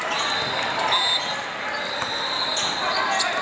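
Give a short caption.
Gym ambience in a large, echoing hall: many voices talking and calling at once, with basketballs bouncing on the hardwood court as short, sharp knocks scattered throughout.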